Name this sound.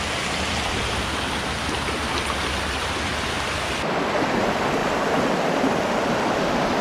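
stream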